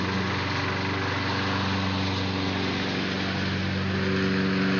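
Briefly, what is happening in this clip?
Toro Recycler walk-behind mower's engine running steadily while cutting grass.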